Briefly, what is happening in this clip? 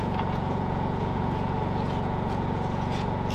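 Steady mechanical hum.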